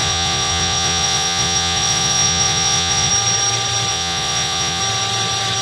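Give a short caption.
Small electric motor running with a steady whine, most likely the motor that turns the kinetic-painting surface under the brush.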